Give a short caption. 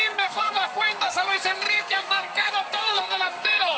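Television football commentary: a man speaking quickly and continuously in Spanish, with no pauses.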